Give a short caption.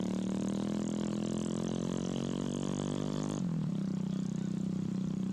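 An engine running loud and close.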